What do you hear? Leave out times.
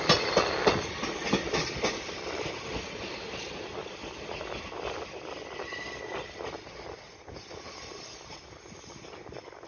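Diesel railcar approaching with its engine running, its tone rising and growing louder.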